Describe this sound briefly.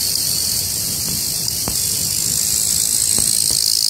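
Cicadas and other insects shrilling: a high buzz that swells in three long phrases, each opening with a rising whine.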